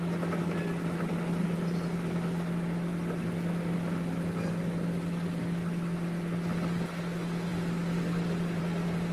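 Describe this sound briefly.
A machine or engine running steadily with a constant low hum.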